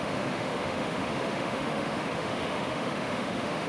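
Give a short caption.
Rushing water of a rocky mountain stream tumbling over small cascades: a steady, even noise.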